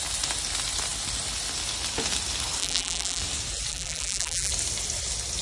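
Smash burger patties and onions sizzling on a hot Blackstone flat-top griddle: a steady frying hiss, with a couple of brief light knocks from a metal spatula.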